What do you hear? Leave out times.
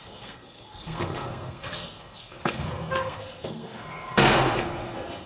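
Blue painted sheet-metal door being handled.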